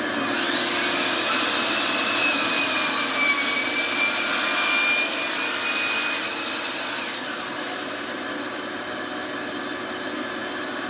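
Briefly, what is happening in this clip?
Shop vacuum running steadily on the dust hose of a DeWalt sliding miter saw.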